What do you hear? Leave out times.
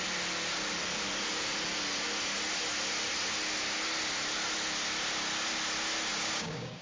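Modified pulling tractor's engine running flat out under load as it drags the weight sled down the track.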